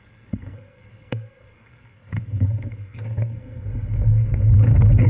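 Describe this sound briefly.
Muffled, fairly quiet street sound with a few short knocks.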